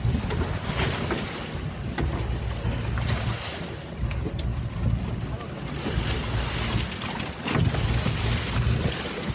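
A large hooked fish thrashing at the surface beside a boat's hull, throwing up irregular splashes, the biggest about seven and a half seconds in. Under it runs a steady low rumble, with wind on the microphone.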